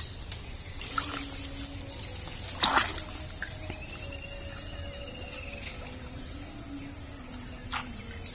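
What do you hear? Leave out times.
Birds calling over a steady high insect drone.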